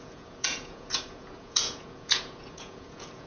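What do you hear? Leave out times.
Close-up eating sounds: short, sharp, wet clicks and smacks from a mouth and from sticky, sauce-covered fingers working at a rack of barbecue ribs.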